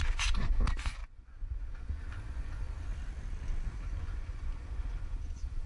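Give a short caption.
Jogging footfalls and wind rumble on a head-mounted GoPro.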